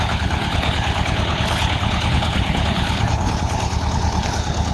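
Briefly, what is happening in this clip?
Swaraj 724 FE 4WD tractor's two-cylinder diesel engine running steadily while pulling a cultivator through the soil.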